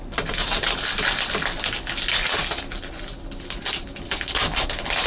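Foil trading-card pack wrapper crinkling and tearing as hands peel it open: a steady run of crackles with a few louder bursts.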